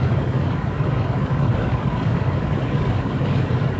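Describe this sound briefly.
Steady road noise inside a moving car's cabin: tyres on asphalt and the engine running, an even low rumble.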